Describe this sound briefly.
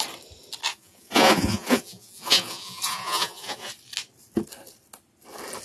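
A ring-pull tin of wet dog food being opened and emptied with a metal spoon.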